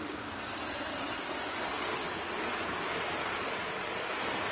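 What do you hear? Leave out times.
Hornby Silver Seal model steam locomotive running on OO-gauge track with its tender-drive motor, hauling a rake of coaches. It makes a steady whirring rumble of motor and wheels on the rails.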